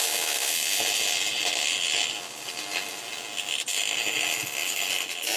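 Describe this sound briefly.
MIG welder welding hinge pins onto square steel tubing.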